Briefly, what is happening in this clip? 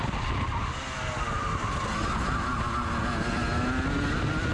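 Junior Rotax kart's 125cc two-stroke engine at racing speed, heard from on board: its pitch climbs steadily along each straight and drops away for each corner, over and over through the lap.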